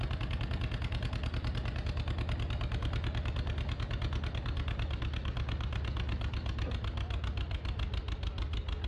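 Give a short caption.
Pulling-tractor engine idling steadily with an even, rapid firing beat, hooked to the sled before the pull.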